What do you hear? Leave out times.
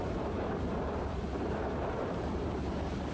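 Heavy, rough surf breaking and rushing over a rock seawall, a continuous loud wash of churning water, with strong wind buffeting the microphone in a low rumble that comes and goes.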